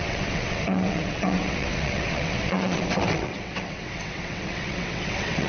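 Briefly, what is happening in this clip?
Excavator engine running steadily, with about eight sharp metal knocks at uneven intervals as its bucket presses down on a solid tyre to force it onto the rim.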